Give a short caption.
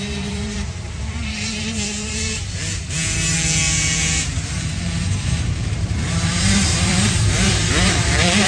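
Small two-stroke peewee dirt bikes racing.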